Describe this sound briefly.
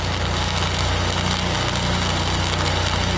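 Flux-cored arc welding: 1/16-inch self-shielded wire burning in a steady, unbroken crackle and hiss during a continuous pass, fed from a Lincoln 305D engine-driven welder at about 25.5 volts. A steady low hum runs underneath, typical of the welder's engine running.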